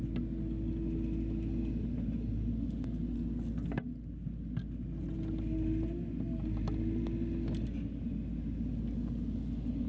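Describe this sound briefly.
Bobcat E42 mini excavator's diesel engine and hydraulics running while it digs a trench, a steady rumble with a pitched hum that swells and fades as the arm and bucket work. A few sharp knocks of the bucket against dirt and stones.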